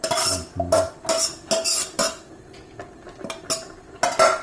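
A utensil scraping grated carrot out of an enamel bowl into a steel pot: about eight quick scrapes, each with a short ringing clink, with a pause about halfway through.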